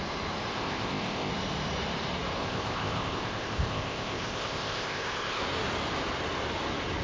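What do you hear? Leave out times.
Jet airliner engines running at idle power during taxi: a steady rumble and hiss with a faint high whine over it.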